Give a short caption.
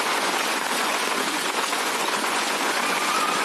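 Heavy rain falling steadily on a paved lane and its standing floodwater, an even hiss. A few faint short whistle-like notes come through behind it.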